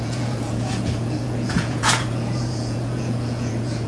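Near-quiet room with a steady low hum, and two brief soft rubbing swishes about two seconds in from wet clay coils being smoothed by hand and sponge inside a bowl mold.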